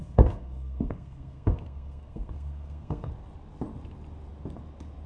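Irregular footsteps and scattered knocks on a wooden workshop floor, about eight short thuds, the loudest about half a second in, over a low steady rumble.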